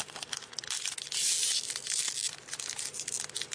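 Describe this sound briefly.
Foil booster-pack wrapper crinkling and crackling as it is pulled open by hand.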